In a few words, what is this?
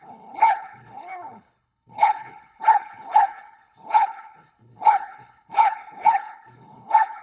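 dog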